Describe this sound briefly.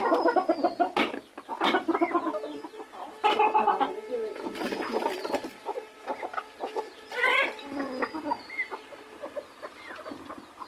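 Chickens, hens and a rooster, clucking in short, repeated bursts.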